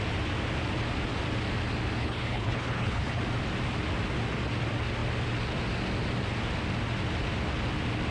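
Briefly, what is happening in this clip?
Light single-engine floatplane in level flight: a steady engine-and-propeller drone under heavy wind rush on a camera mounted outside under the wing.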